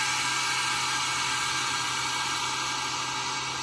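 Harvest Right freeze dryer's drain valve opened, air hissing in through the drain hose as the vacuum chamber is let back up to air pressure at the end of a drying cycle. The hiss is loud and steady, with a low steady hum under it, and starts to fade near the end.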